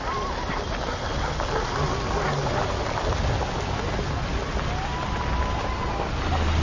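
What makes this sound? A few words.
car engine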